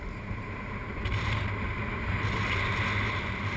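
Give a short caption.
Wind rushing over a camera microphone in paraglider flight.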